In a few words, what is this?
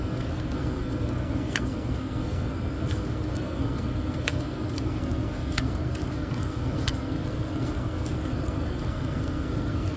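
traffic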